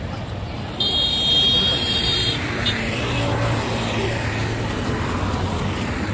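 Steady rumble of road traffic, with a high-pitched steady tone sounding for about a second and a half starting about a second in.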